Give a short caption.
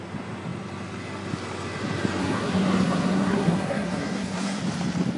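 Outdoor ski-slope ambience.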